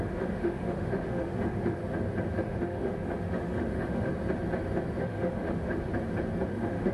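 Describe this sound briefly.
Tatra T6A5 tram running along street track, heard from inside: a steady rumble of wheels on the rails with a hum of several steady tones.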